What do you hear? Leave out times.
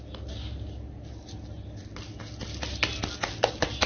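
Hands shaping soft chicken and chana dal kebab mixture into patties.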